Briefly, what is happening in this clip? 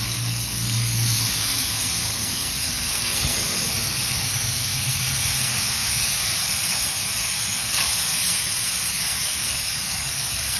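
Pork steaks sizzling steadily on a Blackstone griddle's hot flat steel top, with a few sharp clicks of metal tongs against the griddle as the meat is turned.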